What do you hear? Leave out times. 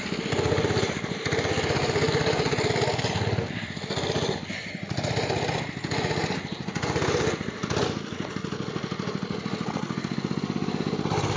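Small gas engine of an off-road go-kart running as the kart is driven over dirt.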